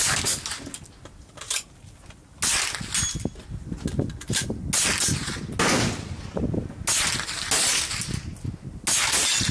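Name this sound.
rifle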